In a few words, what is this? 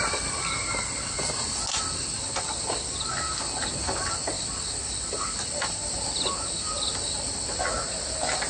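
insects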